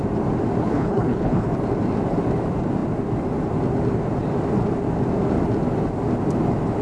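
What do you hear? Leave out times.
Steady cabin noise inside an Airbus A340-600 in flight: the drone of its Rolls-Royce Trent 500 engines and the rush of air past the fuselage.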